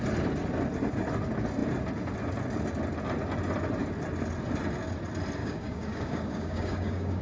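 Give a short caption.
Tractor engine running under load while a front-mounted V snow plow blade scrapes and grinds along an icy, snow-packed road surface. A steady grinding noise with a low engine drone that swells and fades several times.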